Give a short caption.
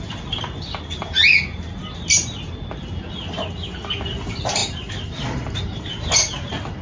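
Java sparrows and other small finches in an aviary flapping their wings in short flutters, with scattered brief chirps.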